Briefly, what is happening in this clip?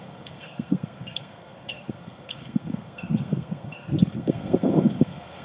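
Two place kicks of a football off a tee.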